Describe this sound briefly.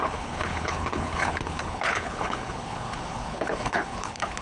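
Irregular light clicks and knocks of handling and tool work in a car's engine bay, over a faint steady hum.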